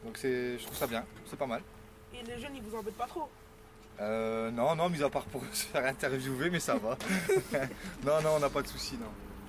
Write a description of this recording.
Interview d'Emmanuel qui travaille à la maintenance du pont